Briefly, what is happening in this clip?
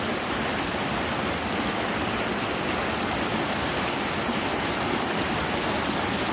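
Small rocky stream rushing and splashing over little cascades: a steady, loud rush of running water.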